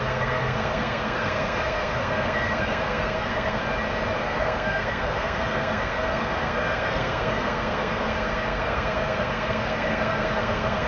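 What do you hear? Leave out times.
Steady rumble and hum of a large cruise ferry's machinery as it lies at the quay, with several faint steady tones over it.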